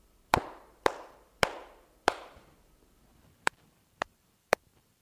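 Hand claps, about two a second: four in an ordinary empty room, each ringing on in a fading reverberant tail, then four in an anechoic chamber, short and dry with no echo.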